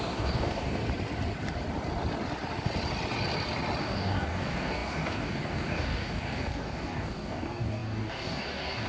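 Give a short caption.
Wind rumbling on a handheld camera's microphone while walking along a street, with traffic noise in the background.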